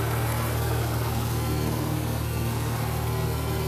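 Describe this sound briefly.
Cessna 172's single piston engine and propeller running steadily, heard from inside the cabin.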